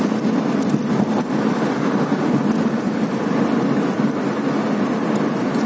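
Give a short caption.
Steady road and engine noise heard inside a moving car's cabin.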